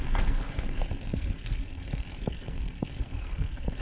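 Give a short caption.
Cannondale Habit carbon mountain bike riding fast down dirt singletrack, heard from an onboard camera: steady wind rumble on the microphone and tyres rolling over dirt, with frequent clicks and rattles from the bike as it hits bumps.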